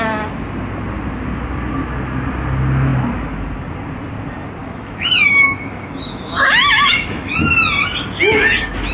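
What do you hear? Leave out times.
Recorded killer whale (orca) calls.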